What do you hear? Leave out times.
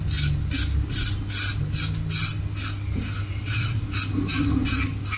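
RazoRock Hawk V2 single-edge safety razor with a Feather ProGuard blade cutting through lathered stubble, on the first pass with the grain.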